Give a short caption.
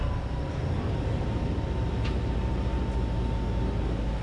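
Party fishing boat's engines running with a deep, steady drone as the boat pulls away from the dock.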